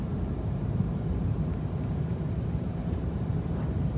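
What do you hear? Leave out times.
Steady low cabin rumble of an Embraer 190's turbofan engines and the airflow past the fuselage, heard from a seat over the wing during the final descent to land. A few faint ticks sound now and then.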